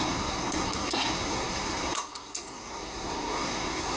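Steady fan hum with a short rasp about a second in, then a single sharp snap a little past two seconds in: diagonal cutters snipping through steel wire.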